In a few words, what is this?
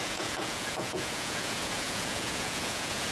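hammer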